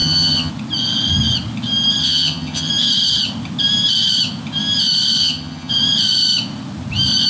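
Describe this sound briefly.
Peregrine falcon calls from a recording. About eight drawn-out calls, the first one rising, play over a low background rumble.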